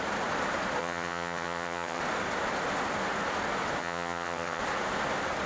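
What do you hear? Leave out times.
Heavy rain falling on a road, a steady even hiss with no breaks or thunder.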